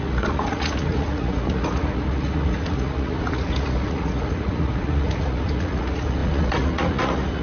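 Soup being stirred with a plastic spoon in a pot of pork sinigang broth with tomatoes and onions: soft squishing and sloshing. A few light clicks in the last three seconds, over a steady low hum.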